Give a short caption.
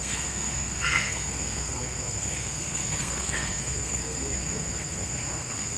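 A steady, high-pitched insect drone. A few brief rustles of leaves come as a grazing cow pulls at the vines.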